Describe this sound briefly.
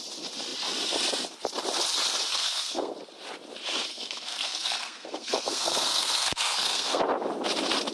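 Snowboard edges carving and scraping over hard-packed piste snow: a rasping, crackly hiss that swells and fades with each turn.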